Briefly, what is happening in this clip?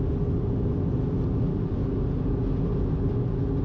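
Steady engine and road noise inside a car cabin at highway speed, with a constant low drone.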